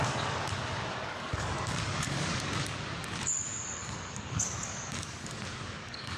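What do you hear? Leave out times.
A basketball is dribbled on a hardwood gym floor, with repeated sharp bounces. Sneakers squeak on the court in short high chirps throughout.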